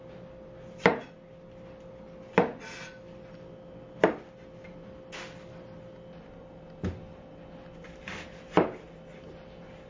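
Chef's knife cutting broccoli and onion on a plastic cutting board: about seven separate sharp knocks of the blade meeting the board, a second or two apart, some softer than others. A faint steady hum runs underneath.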